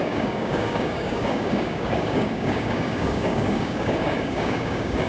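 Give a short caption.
Hankyu Railway electric train moving on the rails: a loud, steady rumble of wheels and running gear.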